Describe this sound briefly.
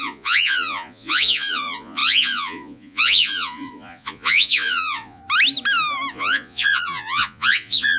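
A dog chewing a squeaky tennis ball, setting off a rapid, irregular run of high-pitched squeaks that each fall in pitch.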